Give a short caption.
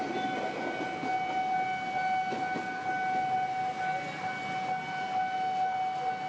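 KRL electric commuter train running past close by, its wheels rumbling and clattering over the rail joints. A level-crossing warning alarm sounds one steady tone the whole time.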